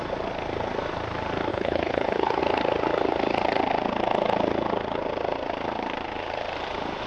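Airbus EC135 P2+ helicopter with twin Pratt & Whitney PW206B turboshaft engines taking off: steady rotor and turbine noise, loudest about two and a half to four and a half seconds in, then easing off a little as it moves away.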